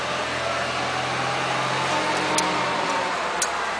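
Steady hum of a running machine that stops a little past three seconds in, with a couple of light clicks near the end as a torque wrench is pulled to 100 inch-pounds on a bolt seated in a 3/8-16 Plusnut.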